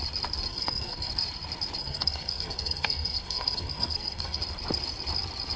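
Spinning reel on a bottom-fishing rod being wound in by hand, with scattered faint clicks, over a steady high-pitched whine and wind rumble on the microphone.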